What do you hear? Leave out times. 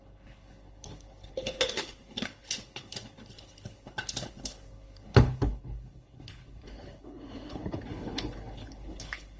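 Wooden spoon knocking and scraping against a large metal cooking pot while stirring a thick groundnut paste, with irregular sharp knocks throughout.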